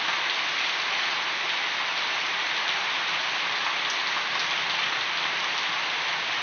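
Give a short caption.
Gentle rain falling steadily: an even hiss with scattered faint drop ticks.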